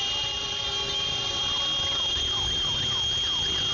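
Loud street noise from a gathering of boda boda motorcycle taxis, with steady high-pitched tones over a low rumble. About halfway in, a siren-like wailing tone starts, sweeping up and down several times a second.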